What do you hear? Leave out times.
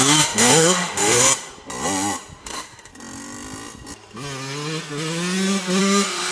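Off-road motorcycle engines revving hard, pitch rising and falling with throttle and gear changes in several loud runs.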